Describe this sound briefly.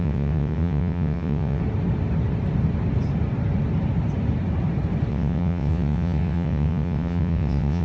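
Airliner cabin noise: the steady low rumble of jet engines and rushing air heard from inside the passenger cabin, with no change in pitch or level.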